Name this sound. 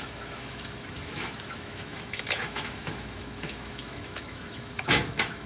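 sink tap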